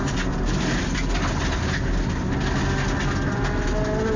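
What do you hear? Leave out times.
Mitsubishi Mirage Cyborg RS rally car's MIVEC four-cylinder engine at full throttle, heard from inside the cabin, its pitch climbing through the gears again and again. Gravel and stones strike the underbody.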